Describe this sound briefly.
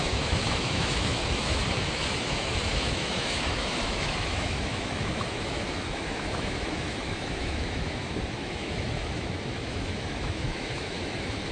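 Sea surf washing up the beach in a steady rush, with a low wind rumble on the microphone.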